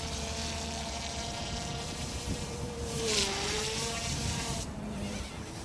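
OMPHOBBY M2 mini electric 3D RC helicopter in flight, its brushless direct-drive motor and rotor head giving a steady buzzing whine. A little past halfway the pitch dips briefly with a whoosh, then climbs back up.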